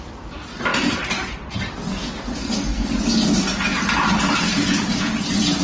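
Kitchen tap running into a stainless steel sink, starting about a second in, with gloved hands rinsing something under the stream.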